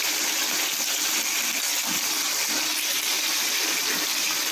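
Beef pieces with ginger-garlic paste frying in oil in a pot, sizzling steadily as they are stirred.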